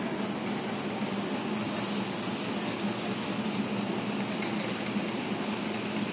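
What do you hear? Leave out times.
Warp knitting machines running at speed, knitting microfiber fabric: a steady, dense mechanical clatter with a constant low hum underneath.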